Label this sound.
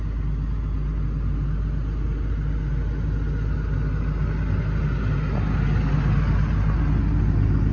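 diesel engine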